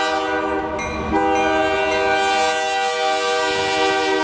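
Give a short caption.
Diesel freight locomotive's multi-chime air horn sounding two long blasts, a short one and a final long one, the grade-crossing signal, as the train approaches.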